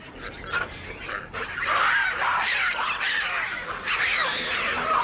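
A troop of hamadryas baboons screaming during a chase, with many short, overlapping calls. The calls are sparse at first and become a loud, continuous din from about one and a half seconds in.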